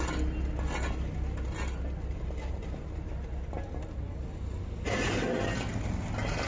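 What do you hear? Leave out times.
Steel shovels scraping across the road surface and scooping loose asphalt patching mix, with metallic clinks and clatter, over a low steady engine hum.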